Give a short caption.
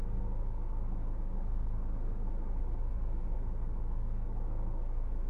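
A vehicle's engine idling in stopped traffic, heard from inside the cab as a steady low hum.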